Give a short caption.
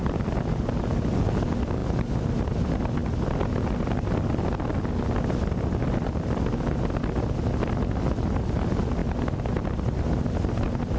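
Quadcopter drone hovering: a steady rush of wind on the microphone with a low, even hum from the motors and propellers.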